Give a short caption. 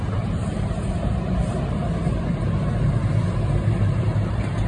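Steady low mechanical hum over an even background noise, with no distinct events.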